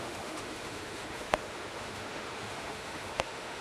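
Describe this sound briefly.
Water from the spouts of a stone fountain splashing steadily into its trough and running off along a channel.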